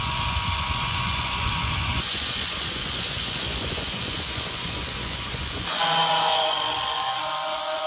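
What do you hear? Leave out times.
Angle grinder with a wire cup brush spinning against rusty iron, scrubbing off rust from antique scale parts: a steady whine over a scratchy hiss.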